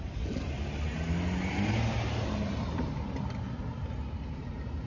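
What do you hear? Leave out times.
Street traffic.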